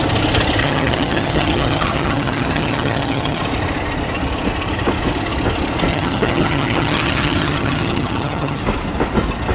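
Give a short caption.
A pair of BR Class 33 diesel locomotives hauling a rake of coaches past and away, their English Electric eight-cylinder engines running and fading steadily as the train draws off. Coach wheels click over the rail joints as the carriages go by.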